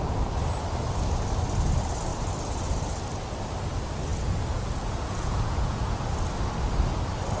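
Outdoor summer grassland ambience: faint, high insect chirps every second or so over a low, uneven rumble.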